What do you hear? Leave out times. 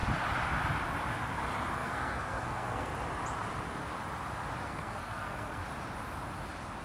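Two GE B40-8W diesel locomotives with 16-cylinder engines running in a steady low drone as they slowly lead a loaded rock train toward the microphone.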